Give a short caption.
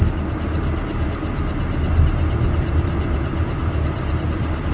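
Steady low rumble of a car running, heard inside the cabin.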